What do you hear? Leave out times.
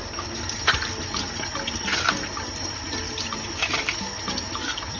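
Kitchen tap running steadily into a stainless steel sink, with scattered short clicks and scrapes of a knife working the peel off green bananas.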